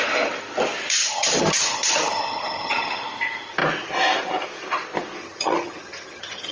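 Gas hob burner being lit: a metal clank as the pan goes onto the grate, then the igniter clicking four times, about three clicks a second. A few faint knocks and clinks follow.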